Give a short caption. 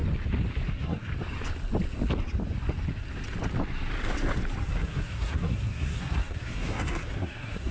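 Wind buffeting an action camera's microphone on a mountain bike riding fast down dirt singletrack. Under it are tyre rumble on dirt and frequent rattles and knocks from the bike over bumps.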